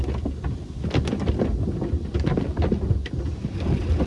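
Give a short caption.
Tunnel car wash heard from inside the car: water and soap spray drumming on the roof and glass.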